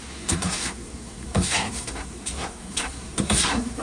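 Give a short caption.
Food sizzling on a flat iron teppan griddle.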